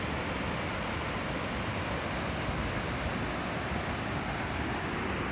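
Steady rush of water pouring down a dam's stepped concrete spillway, a flight of small weirs one below the other.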